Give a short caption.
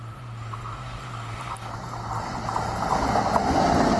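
A WAP-7 electric locomotive and its long train of passenger coaches passing at high speed.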